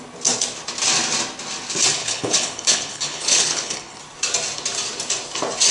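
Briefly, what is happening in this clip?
Thin metal wire being handled and worked around the metal hanging rings of a chicken-wire picture frame: irregular light metallic clicks, scrapes and rattles.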